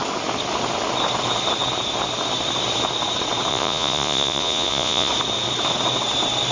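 Steady rush of airflow in a DG-1001 glider's cockpit, with a steady low hum underneath and a thin, steady high tone.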